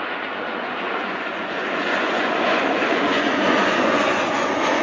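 Jet airliner flying low past, its engine noise a loud, steady rush that swells slightly, with a faint high whine in the later part.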